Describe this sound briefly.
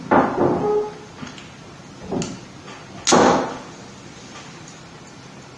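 Handheld cookie press gun being worked to pipe choux dough onto a parchment-lined baking tray: a few knocks and clunks.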